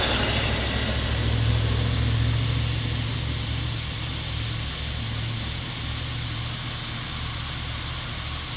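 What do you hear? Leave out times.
A vehicle goes by: a steady low rumble.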